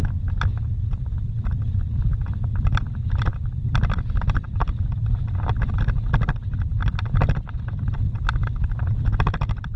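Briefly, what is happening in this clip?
Vehicle driving on a rough dirt road, heard from inside the cabin: a steady low rumble of engine and tyres, with frequent small rattles and knocks from the bumpy surface.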